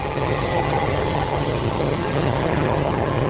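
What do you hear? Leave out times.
Hyundai Rotem E 64000 electric multiple unit moving along the platform with a steady low rumble, its traction whine rising in pitch as it picks up speed.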